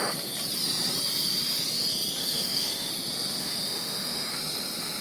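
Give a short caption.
Small plumber's propane torch burning with a steady hiss as it heats brass parts for silver soldering.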